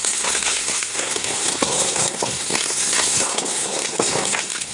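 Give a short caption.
Slices of beef tongue sizzling on a hot griddle: a steady, dense, high-pitched crackle with frequent sharp pops.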